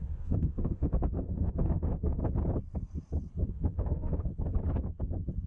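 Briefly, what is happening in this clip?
Voices talking inside a moving car's cabin over a steady low rumble of engine and road noise.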